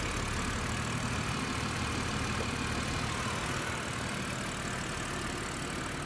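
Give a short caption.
BMW N52B30 3.0-litre inline-six idling with its oil filler cap open, and a steady hiss of air drawn into the filler neck by the crankcase vacuum from the crankcase ventilation (KGE). A few sharp clicks and knocks from handling the cap.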